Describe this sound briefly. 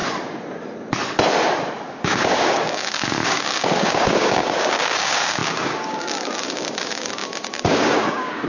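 Aerial fireworks going off in quick succession: many sharp bangs of bursting shells, with crackling between them.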